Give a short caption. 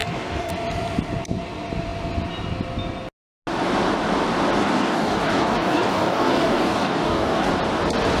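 ICE 3 electric multiple unit pulling away from a platform, its traction drive giving a whine of several steady tones, the lowest rising slowly as it picks up speed.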